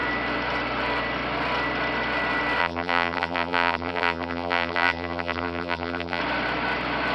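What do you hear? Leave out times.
1956 Farmall Cub's four-cylinder flathead engine running steadily while the tractor is driven, heard close up from the driver's seat.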